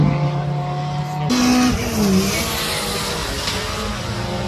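Rally car engine running at steady revs. About one and a half seconds in, the note jumps up and then falls back, and a hiss of tyres on the wet tarmac comes in.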